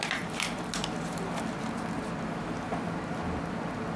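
A burger being picked up and handled by hand: a few light crackles in the first second or so, then only a steady hiss.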